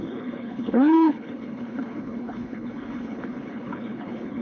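One short vocal sound that rises and falls in pitch, like a brief 'ooh', about a second in, over a steady low hum.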